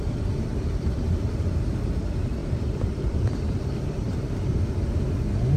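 A steady low rumble. Near the end, a short pitched sound rises and holds for about a second.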